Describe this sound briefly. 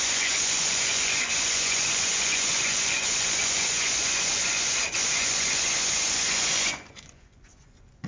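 Corded drill spinning a diamond hole saw as it grinds into porcelain tile with a loud, high-pitched grinding.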